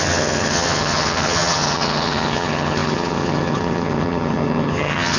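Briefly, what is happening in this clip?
Petrol string trimmer cutting grass.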